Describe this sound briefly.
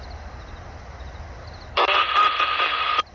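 Steady low rumble of an approaching BNSF train, slowly growing louder. It is broken by two loud, sharp-edged bursts.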